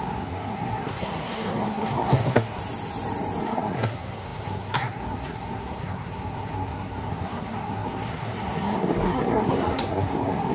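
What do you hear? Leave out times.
Rice noodles stir-frying in a wok over a high gas burner: a steady rush of flame and sizzling.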